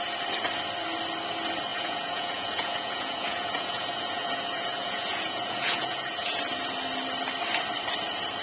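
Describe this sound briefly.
Potter's wheel running steadily: a constant motor hum with a steady whine, while wet clay is thrown on the spinning wheel head.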